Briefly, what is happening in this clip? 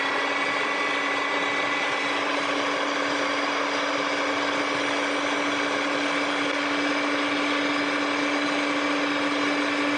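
Electric heat gun switched on.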